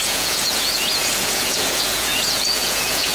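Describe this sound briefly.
Steady hiss of light summer rain with small birds chirping throughout in short, high notes, and scattered sharp drips.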